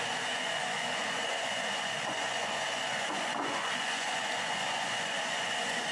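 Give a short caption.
Steady background hiss with a few light taps and clicks as fried zucchini slices are laid into a glass jar.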